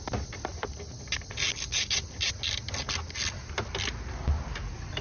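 Small socket ratchet clicking in quick runs as it tightens the mounting screws of a new idle air control valve, with a few single clicks before and a couple of dull knocks near the end.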